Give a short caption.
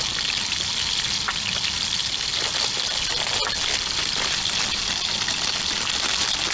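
Bacon sizzling in a frying pan: a steady frying hiss with scattered crackles and pops.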